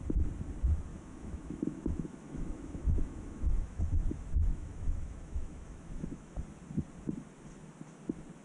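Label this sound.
footsteps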